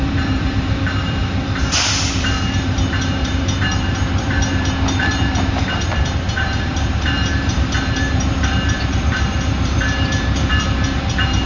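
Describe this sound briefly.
VIA Rail GE P42DC diesel locomotive 917 running as it approaches slowly with its passenger train, its deep engine rumble growing louder as it draws alongside. A level-crossing warning bell rings with an even, repeating stroke over it.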